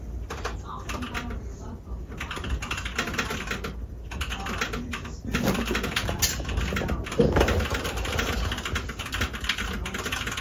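A cat clawing and scrabbling at a woven rug and carpet as it pounces on a toy: soft scratching and rustling in quick runs with short pauses, busier and louder in the second half.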